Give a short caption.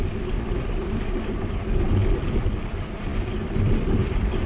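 Steady low rumble of wind and road noise on a bike-mounted action camera riding along a street, rising and falling a little with the ride.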